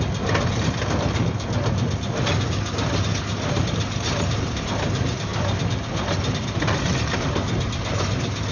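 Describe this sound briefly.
Case IH Puma tractor's engine running steadily under load while it pulls a New Holland small square baler at work, the baler's moving parts adding a continuous clatter of small knocks.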